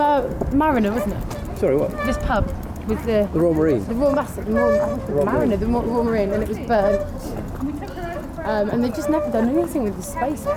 Efford Walk Two: The Royal Marine - The Royal Marine